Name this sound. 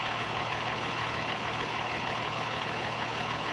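truck engine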